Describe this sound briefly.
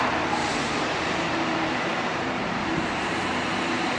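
Heavy diesel construction machinery running steadily, with a few low engine tones.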